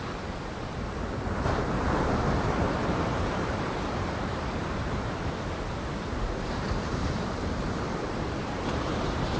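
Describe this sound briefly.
Heavy storm surf breaking and washing ashore, with wind.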